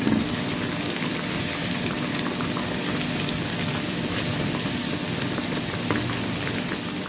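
Raw banana bajji (batter-coated plantain fritters) deep-frying in hot oil in a steel kadai: a steady sizzle of bubbling oil.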